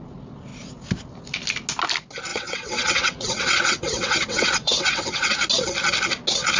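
A spoon stirring dry ingredients (flour, yeast and salt) in a stainless steel mixing bowl, scraping and clinking against the metal in quick repeated strokes. It starts about a second in, after a single knock.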